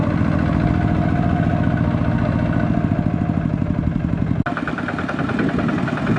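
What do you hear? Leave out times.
Single-cylinder diesel engine of a two-wheel walking tractor running hard with a steady, rapid chug as it hauls a loaded trailer through sticky mud.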